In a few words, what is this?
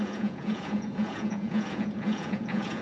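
starter motor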